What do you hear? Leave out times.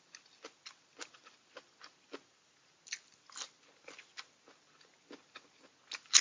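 Close-miked eating.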